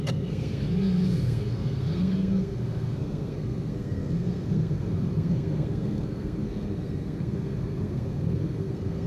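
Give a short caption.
Steady low rumble of a car driving on a wet road, heard from inside the cabin.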